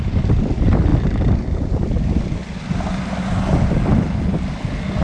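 Wind buffeting the microphone in gusts, a heavy low rumble, over traffic on a wet road.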